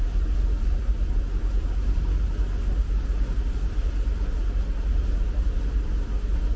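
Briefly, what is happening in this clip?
Isuzu Traviz light truck running as it drives through street floodwater, heard from inside the cab: a steady low rumble.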